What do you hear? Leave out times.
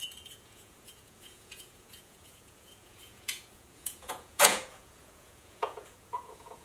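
Scattered metal clicks and knocks of hand work as a slotted steel sleeve and hose clamp are fitted on the back of a lathe spindle.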